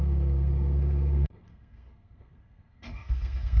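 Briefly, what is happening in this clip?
Two cold starts of a 2019 Kia Stinger GT2's twin-turbo 3.3-litre V6, heard at the exhaust tips. First on the stock exhaust.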